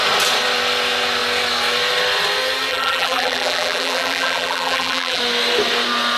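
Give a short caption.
Electric blender motor running steadily as it grinds dried eggshells into powder, its pitch wavering slightly.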